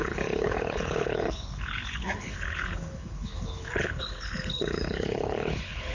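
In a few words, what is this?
crane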